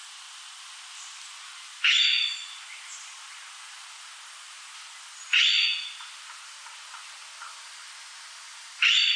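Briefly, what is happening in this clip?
Palawan peacock-pheasant calling.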